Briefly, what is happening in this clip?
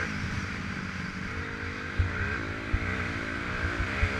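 Dirt bike engine running hard, its pitch rising and falling over and over as the rider opens and shuts the throttle through the corners, with scattered low thumps over the bumps.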